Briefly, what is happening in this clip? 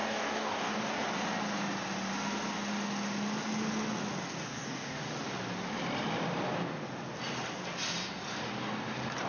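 Side-loader garbage truck working and pulling away: its engine runs and revs.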